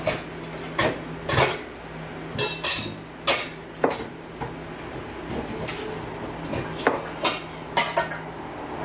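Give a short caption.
Kitchen cookware being handled: metal pots, pans and utensils knocking and clinking in more than a dozen separate, irregular clanks, over a steady low hum.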